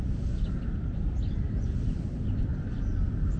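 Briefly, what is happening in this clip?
A bird calling outdoors.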